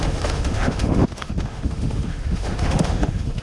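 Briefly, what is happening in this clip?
Mountain bike ridden fast over rough dirt singletrack, heard from a camera mounted on the bike or rider: a constant irregular clatter of knocks and rattles over a low wind rumble on the microphone.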